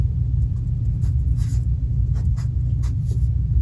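Fine-point wet-erase marker (Vis-à-Vis) drawing on paper, a series of short strokes as a line and label are drawn, over a steady low hum.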